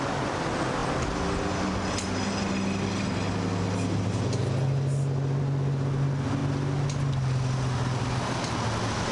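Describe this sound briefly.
Road traffic noise: a steady rush of vehicles with engine notes that rise and fall in pitch as vehicles speed up and slow down.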